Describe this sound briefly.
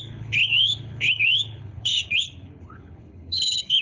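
Oriental magpie-robin (kacer) singing loudly and continuously: rapid, varied phrases of quick sweeping whistles, chirps and harsh squawky notes.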